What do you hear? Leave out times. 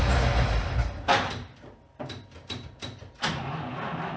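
1947 Cadillac Series 62's flathead V8 running on its first start after 47 years standing.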